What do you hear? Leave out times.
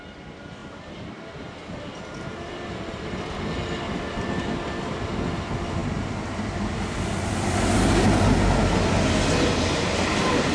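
Container freight train behind a diesel locomotive.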